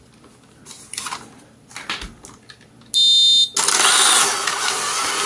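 A Polaroid Spectra Pro instant camera takes a shot: a brief buzzing tone about three seconds in, then the film-ejection motor starts and runs steadily, driving the print out through the rollers. The motor is pretty weak because the battery is weak.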